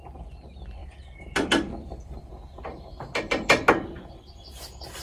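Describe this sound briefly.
Paintbrush scrubbing wood impregnant onto wooden boards: a run of irregular rubbing strokes.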